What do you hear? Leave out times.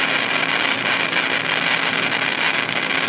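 High-voltage arc from a flyback transformer at about 20 kV, burning as a flame-like plasma between a wire tip and a neodymium magnet: a steady hiss with a low hum underneath.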